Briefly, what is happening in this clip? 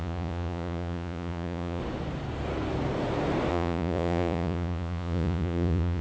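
Steady low rumble and hiss of background noise in a large warehouse.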